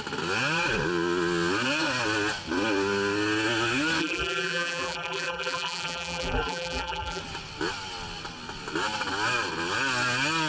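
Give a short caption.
450-class racing ATV engine heard from an onboard camera, revving up and dropping off again and again as the rider gets on and off the throttle over the jumps and through the corners.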